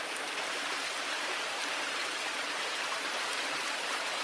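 Small rocky stream running, a steady rush of water over the rocks.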